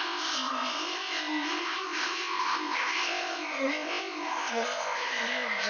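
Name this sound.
car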